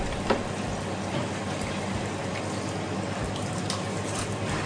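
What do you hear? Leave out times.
Water spraying from a hose and splashing over a window air conditioner's coil, fan motor and base tray, with a steady low hum underneath.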